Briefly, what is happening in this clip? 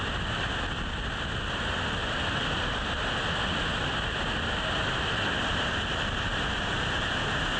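Whitewater rapids rushing loudly and steadily over boulders.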